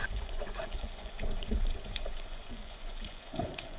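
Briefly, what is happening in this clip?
Underwater water noise.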